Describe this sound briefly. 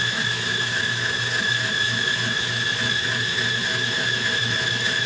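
Handheld power string winder running steadily with a high whine, turning a guitar tuning post to wind on a new string.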